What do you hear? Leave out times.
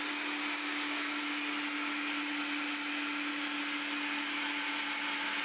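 Food processor motor running at full speed, blending tahini, honey, agave syrup and coconut oil into a sticky paste.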